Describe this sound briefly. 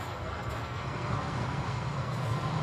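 A Fertagus 3500-series double-deck electric multiple unit (Siemens-CAF) approaching and passing close by, its running noise growing steadily louder. Sharp clicks come in as it draws near.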